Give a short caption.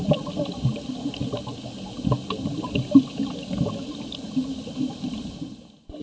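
Underwater ambience picked up through a camera housing on a reef dive: a steady wash of water noise full of fine crackles, swelling and easing.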